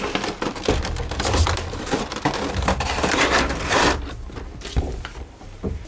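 Cardboard box and clear plastic blister tray being handled as the tray is lifted out: crinkling, rustling and scraping of plastic and card, with small knocks, thinning out near the end.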